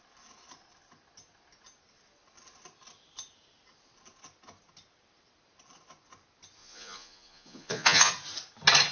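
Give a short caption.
Marking knife scoring lines in maple against a steel combination square: scattered quiet clicks and light scratches, with small metallic clinks as the square is shifted.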